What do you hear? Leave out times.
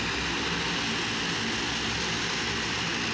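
Canadair CL-215T water bombers' twin Pratt & Whitney Canada PW123AF turboprop engines running as the aircraft taxi, a loud, steady propeller drone.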